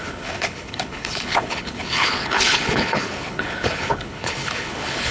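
Paper pages of a coloring book being handled and turned by hand: a few dry rustles and soft clicks, the loudest a little under two and a half seconds in.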